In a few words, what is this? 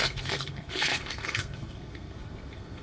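foil wrapper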